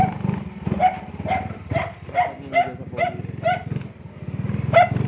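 A dog barking repeatedly, about two barks a second, with one louder bark about four and a half seconds in, over a motorcycle engine running at low speed; the sound cuts off suddenly near the end.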